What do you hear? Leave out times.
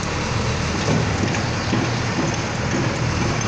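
Diesel engine of a Case backhoe loader running steadily at work, over a steady hiss of rain.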